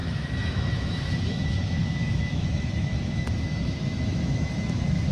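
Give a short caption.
Jet airliner's engines spooling up.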